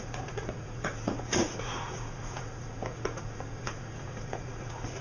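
Cardboard box flaps being handled and pried at by hand: scattered light taps and rustles, with one sharper snap about one and a half seconds in, over a faint steady hum.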